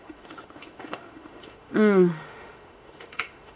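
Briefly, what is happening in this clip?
A person chewing a mouthful of soft pancake, with small wet clicks of the mouth and fork.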